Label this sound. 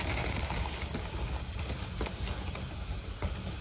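rustling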